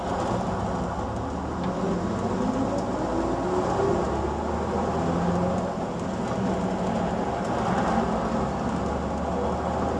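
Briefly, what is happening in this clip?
AEC Regent III RT double-decker bus's 9.6-litre diesel engine running as the bus drives along, heard from the upper deck.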